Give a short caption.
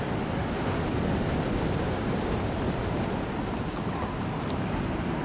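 Ocean surf breaking and washing up over the sand in a steady rush.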